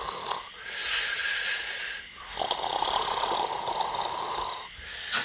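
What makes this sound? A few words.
snoring person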